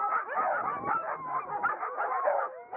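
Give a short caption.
A chorus of many harnessed sled dogs barking and yelping over one another without a break, the typical din of a sled team hitched up and eager to run.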